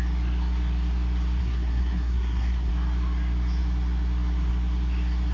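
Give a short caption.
A steady, unchanging low electrical hum with a buzz of overtones.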